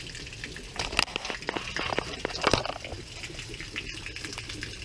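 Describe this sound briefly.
Heavy rain pouring down and splashing onto a brick patio: a steady rushing hiss.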